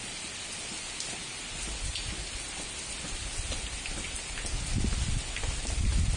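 Steady hiss of rain falling, with scattered sharp drips. Low thumps and rumbling grow louder in the second half.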